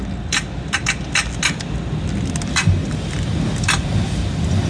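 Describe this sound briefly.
Low steady rumble heard inside a car's cabin, with scattered sharp clicks and ticks.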